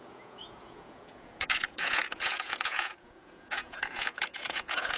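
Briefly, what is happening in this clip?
Antique hand-crank Singer 99K sewing machine being handled and worked, giving irregular metallic clicks and rattles from its works.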